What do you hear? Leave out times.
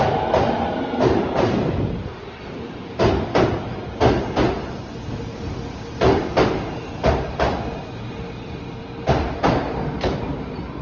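Osaka Metro 25 series subway train pulling out and gathering speed past.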